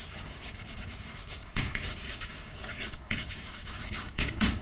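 Chalk writing on a blackboard: faint scratching strokes, with about four sharp taps as the chalk strikes the board.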